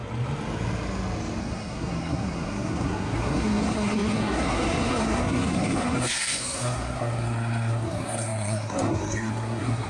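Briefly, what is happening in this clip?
Mack LR garbage truck's engine running as the truck pulls up and stops.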